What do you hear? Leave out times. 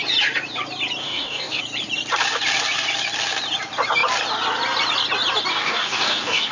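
A flock of young chicks peeping constantly.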